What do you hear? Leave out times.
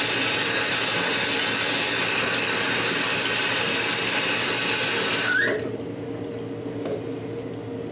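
Bathroom sink tap running steadily into the basin.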